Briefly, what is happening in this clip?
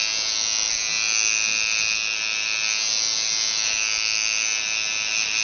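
Tattoo machine buzzing steadily as its needle lines an outline into the skin of a leg.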